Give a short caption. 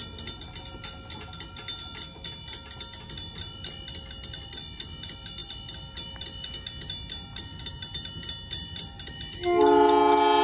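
Diesel locomotive air horn sounding over the regular clacking of a passing train's wheels.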